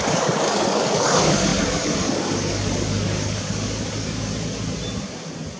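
A motor vehicle passing: a rushing noise that swells about a second in and slowly fades, with a steady low engine hum through the middle.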